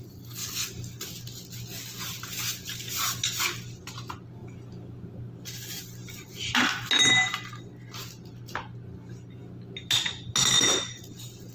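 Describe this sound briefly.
Metal tubes of a floor-standing phone holder stand clinking as they are handled and fitted together.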